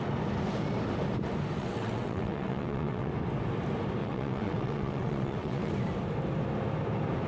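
Steady wind buffeting the microphone over the wash of water at the shoreline, with a brief knock about a second in.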